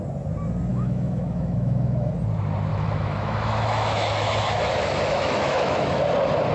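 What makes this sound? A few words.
jet aircraft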